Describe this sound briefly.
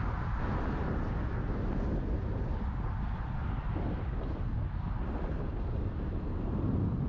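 Wind rumbling on the microphone, with vehicles passing on a road.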